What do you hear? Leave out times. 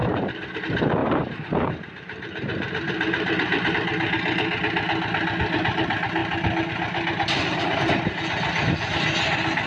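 Single-cylinder diesel engine running steadily, driving the winch of a tipping concrete-bucket hoist on a trial run.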